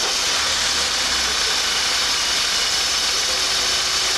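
Engine-oil flushing machine running steadily, a continuous mechanical hum with a strong hiss, while it cleans residue out of the engine.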